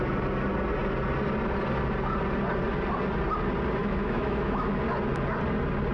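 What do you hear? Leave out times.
Police helicopter circling overhead, its rotor making a loud, steady, unbroken thrum.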